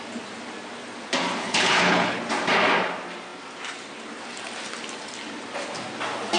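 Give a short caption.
Boiled soy milk pouring from a large steel cooking pot through a mesh strainer into a stockpot.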